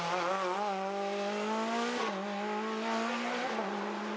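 Rally car accelerating hard away from a junction, its engine note climbing and dropping back at two upshifts, about two and three and a half seconds in.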